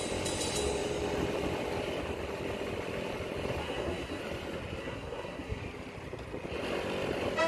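Motorcycle running along a highway: steady wind and road noise mixed with the engine, with no speech.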